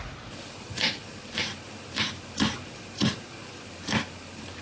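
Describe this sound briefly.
Kitchen knife mincing green onion on a wooden cutting board.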